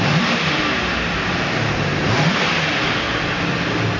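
1980 Chevrolet Corvette's V8 engine running, its pitch rising briefly with short revs three times.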